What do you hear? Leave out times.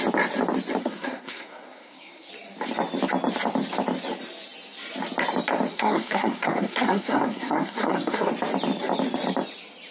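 Stone roller (nora) being worked back and forth by hand on a stone grinding slab (shil), crushing roasted whole spices and dried red chillies into a masala: a quick, rhythmic stone-on-stone grinding and scraping, with two brief pauses.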